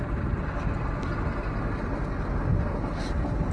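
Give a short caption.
A river passenger boat under way, heard from on board: its engine's steady low rumble mixed with a rushing noise of air and water.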